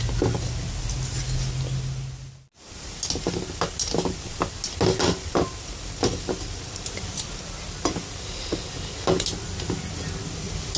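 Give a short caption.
Small metal cutter tapping and clicking against a plate as it is pressed down through soft pitha dough, in scattered sharp ticks.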